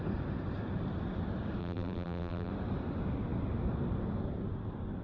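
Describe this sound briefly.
Heavy rain pouring steadily in a storm, a dense even hiss.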